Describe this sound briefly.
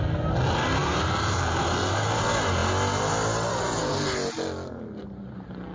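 Two high-performance Jeep Grand Cherokee V8s idling loudly on the drag strip start line.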